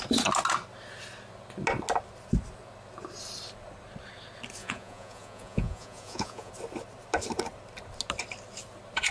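Scattered clicks and knocks of a screwdriver and hands working at the casing of an industrial fragrance dispenser, prising at a panel. Two louder knocks come about two seconds in, then single clicks follow a second or so apart.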